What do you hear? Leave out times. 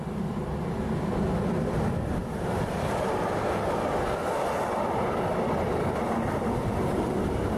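A fast intermodal freight train running through a station close by, with the loud, steady rumble and clatter of its wagon wheels on the rails.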